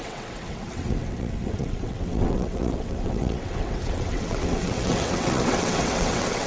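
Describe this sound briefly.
Steady noise of wind and surf, with wind buffeting the microphone.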